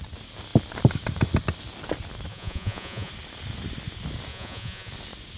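Pork chops sizzling with a steady hiss on a hot charcoal kettle grill as they are turned with metal tongs. About a second in comes a quick run of sharp metal clicks from the tongs, then the sizzle carries on.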